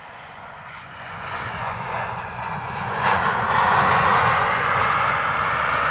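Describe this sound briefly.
Boeing 737-800's CFM56 jet engines spooling up into reverse thrust just after touchdown.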